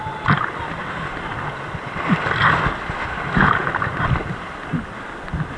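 Whitewater rapids rushing and churning against the side of a raft, with several sudden sharp splashes. The loudest splash comes about three-quarters of half a second in.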